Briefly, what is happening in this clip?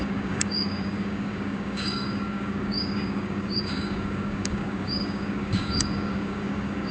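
Steady low machinery hum from the shipyard.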